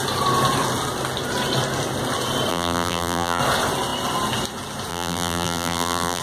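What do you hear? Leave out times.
Mackerel coated in semolina and rice flour sizzling steadily in hot oil in a frying pan over a high flame.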